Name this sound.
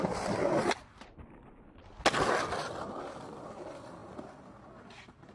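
skateboard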